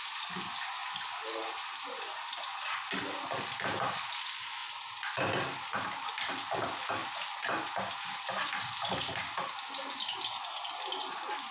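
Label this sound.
frying food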